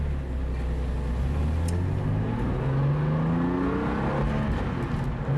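BMW E36 M3's S52 straight-six pulling away from a stop, heard from inside the cabin: the revs climb steadily for a few seconds, dip briefly at a gear change near the end, then start rising again.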